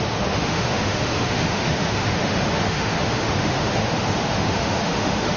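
Steady rush of a rain-swollen forest stream cascading fast over rock slabs, at a small waterfall.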